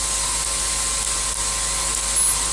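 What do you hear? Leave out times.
Outdoor night ambience through a wildlife livecam microphone: a steady hiss with a faint constant hum.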